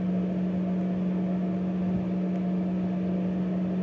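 A faint, steady low hum with a light hiss underneath, unchanging throughout.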